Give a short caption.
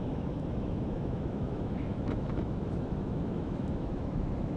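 Steady wind buffeting the microphone over the rush of turbulent river water below a dam spillway.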